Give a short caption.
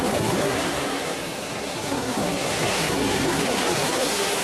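Sea waves washing onto a shore, with wind.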